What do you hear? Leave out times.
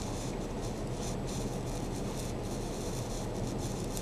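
Model train running along the layout track: a steady motor hum with a scratchy run of small clicks from the wheels on the rails.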